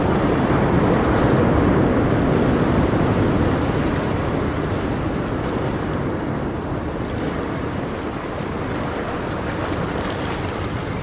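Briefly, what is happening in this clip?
Wind gusting on the microphone over the wash of choppy sea waves, swelling and easing in long gusts.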